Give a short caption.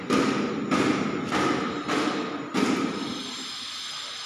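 A series of sharp knocks or thuds with a short ringing tail.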